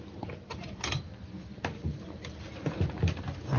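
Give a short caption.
Scattered light clicks and rustles of handling around an opened CRT television circuit board.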